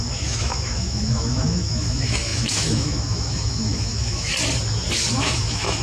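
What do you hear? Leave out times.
Steady, high-pitched drone of insects in the forest, with a few short, sharp noises scattered through it.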